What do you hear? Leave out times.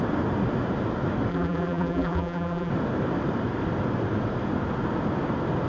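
Steady road noise of a moving car heard from inside the cabin: tyres on asphalt and the engine at a constant cruising speed.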